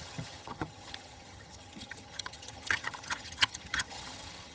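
A few separate light clicks and knocks from hands handling a GHK AKS-74 gas-blowback airsoft rifle, several of them around three to four seconds in. A faint steady thin hum runs underneath.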